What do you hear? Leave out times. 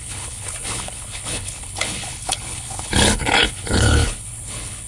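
Several pigs grunting in a sty.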